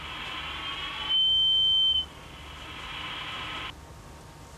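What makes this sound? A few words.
walkie-talkie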